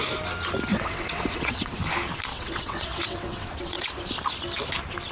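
Wet chewing and lip-smacking as a man gnaws braised meat off a big bone, a string of short sharp smacks and sucking clicks.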